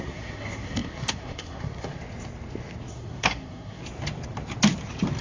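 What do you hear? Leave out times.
Metal dog collar tags jingling in irregular short clinks, with a few sharper knocks.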